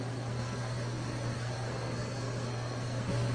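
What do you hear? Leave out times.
Steady low mechanical hum of a ventilation fan.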